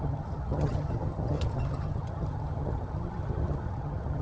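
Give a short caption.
Steady road and engine rumble of a vehicle driving at highway speed, heard from inside the cab.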